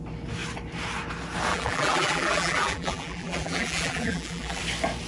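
Paper towel rustling and rubbing as a man wipes his face and mouth, with a loud rough rustle about two seconds in and softer rubbing after it.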